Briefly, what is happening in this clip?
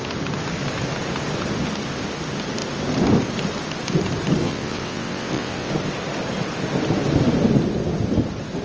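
Rain falling with repeated rolls of thunder.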